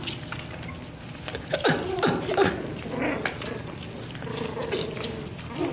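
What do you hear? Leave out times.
Puppies playing.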